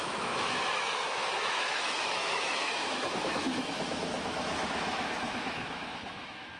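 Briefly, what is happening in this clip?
Passenger trains passing through a station at speed, with the wheels rumbling and clattering over the rails.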